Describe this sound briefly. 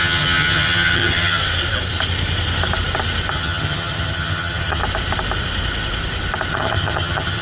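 Polaris Sportsman ATV engine running at low speed over slickrock.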